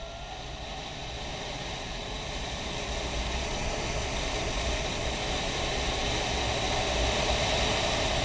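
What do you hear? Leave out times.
Motorcycle engine running and wind rushing over the microphone while riding at speed.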